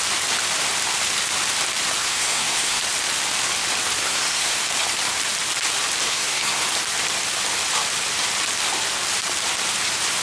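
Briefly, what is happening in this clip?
Steady rain: an even hiss with a few scattered sharp ticks.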